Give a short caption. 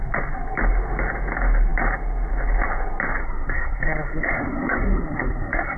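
Slowed-down, pitched-down audio from a slow-motion recording.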